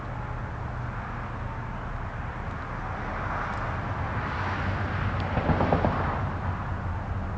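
Outdoor background noise with a steady low hum, and a passing vehicle whose noise swells past the middle and then fades.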